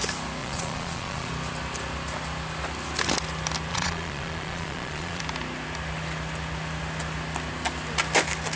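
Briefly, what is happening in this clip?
A few small clicks and taps.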